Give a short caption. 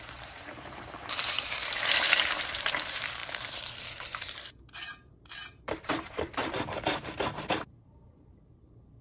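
Panko-breaded food frying in shallow hot oil in a pan.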